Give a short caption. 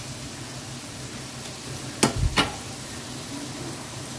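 Fish balls and kikiam deep-frying in oil in a metal wok, a steady high sizzling hiss.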